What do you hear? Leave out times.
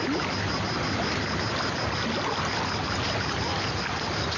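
Steady harbour ambience: a wash of sea water along the quay, with a faint high steady buzz behind it.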